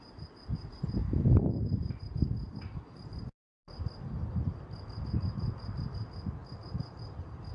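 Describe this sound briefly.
Crickets chirping.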